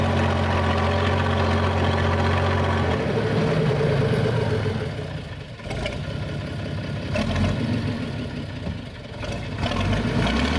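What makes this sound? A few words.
tractor engine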